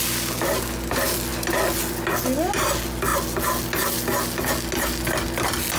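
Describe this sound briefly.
Beaten eggs sizzling in a frying pan as a metal spoon stirs and scrapes them off the pan's edges, with frequent sharp clicks of the spoon against the pan.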